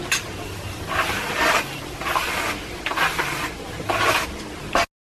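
Hands gathering and sliding through long hair: a click just after the start, then four soft rustling swishes about a second apart. The sound cuts off suddenly near the end.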